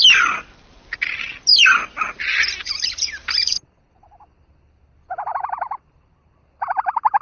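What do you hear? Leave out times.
A sequence of wild animal calls. First a fur seal colony calls.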